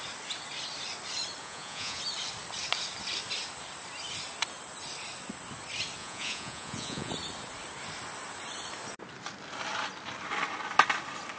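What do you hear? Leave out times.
Steady outdoor hiss with faint bird chirps.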